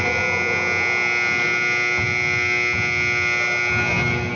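Gymnasium scoreboard buzzer sounding one long, loud, steady blast that cuts off after about four and a half seconds.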